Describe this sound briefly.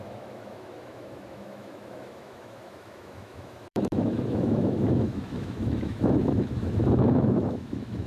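Wind gusting across an outdoor microphone.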